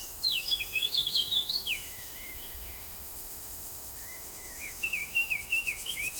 Soundscapes > Nature
Morvan Grillons juin25
Quiet summer forest ambiance near Morvan, Bourgogne, France. Cicadas / crickets and some birds : blackcap, eurasian linnet, chiffchaff. Some light wind and a few bees. 2 x EM272 mics in a kind of AB stereo July 2025
forest, nature, morvan, grillons, summer, orthoptera, cicadas, field-recording, insects, birds, crickets